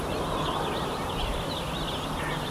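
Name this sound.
loon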